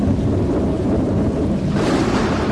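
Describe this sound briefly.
Heavy storm noise.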